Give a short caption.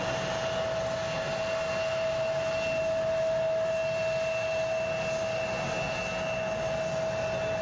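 Three-engined jet airliner taking off: loud, steady jet engine noise with a high whine held on two steady notes.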